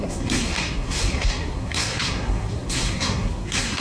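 Still-camera shutters clicking irregularly, about a dozen sharp clicks over a few seconds, with a low murmur of voices.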